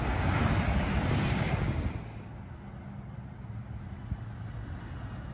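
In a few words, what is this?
airplane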